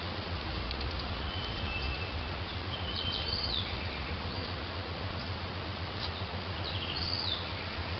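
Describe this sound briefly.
Small songbirds chirping.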